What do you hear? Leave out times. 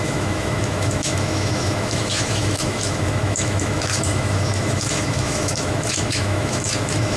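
A metal spoon scraping the flesh out of a halved orange, giving irregular small wet squelches and crackling clicks as the pulp tears from the peel, with pieces dropped into a stainless steel bowl. A faint steady hum runs underneath.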